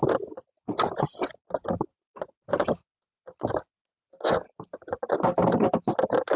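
Ribbed corrugated plastic hose being pulled up through a hole in the floor, its ribs scraping and crackling against the cut edge in short, uneven strokes that come fast and close together over the last few seconds.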